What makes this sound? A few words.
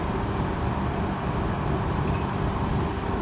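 rail motor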